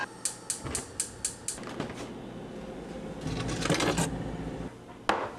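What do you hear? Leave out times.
Kitchen handling sounds with a frying pan and a refrigerator door: a sharp clank.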